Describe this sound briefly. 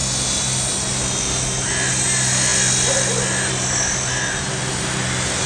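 Home-made sub-micro collective-pitch RC helicopter in flight, its small electric motor and rotor giving a continuous high whine that rises and falls in pitch as the throttle and pitch change.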